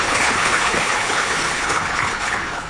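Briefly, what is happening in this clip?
Audience applauding.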